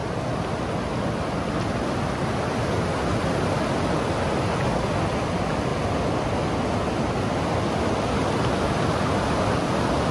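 A snowmelt-fed creek in heavy flow rushing over a shallow rock ledge in a small cascade: a steady rush of water that grows slightly louder as the cascade comes closer.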